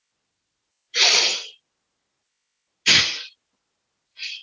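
Forceful breaths through one nostril in Surya Kriya breathing: three rushing nasal breaths with silence between them. The breath about three seconds in is the loudest and starts sharply, and the one near the end is short and faint.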